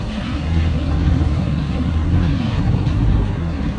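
Jeep Wrangler JK's engine running at low revs as it crawls over rock, a steady deep drone.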